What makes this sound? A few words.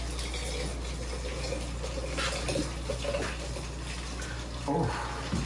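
pouring liquid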